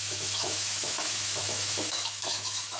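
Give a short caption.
Metal spatula stirring and scraping a pounded chili, garlic and shallot paste around a black iron wok of hot oil, the paste sizzling under repeated scrapes of the spatula.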